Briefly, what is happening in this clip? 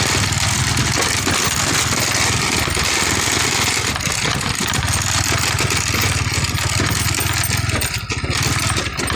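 Honda motorcycle engine running steadily as the bike rides along a rough dirt track.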